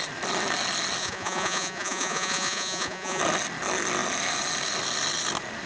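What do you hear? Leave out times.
Wood turning: a hand chisel cuts into a wooden table-leg blank spinning on a motor-driven lathe, making a loud, steady scraping that breaks off briefly again and again as the tool lifts and bites.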